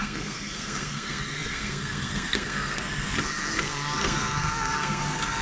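Small electric motors of battery-powered toy trains whining as they run on wooden track, the whine growing louder after the first second or two, with a few light clicks.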